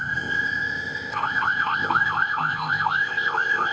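Police siren: a loud rising wail that switches about a second in to a fast yelp of about five falling whoops a second.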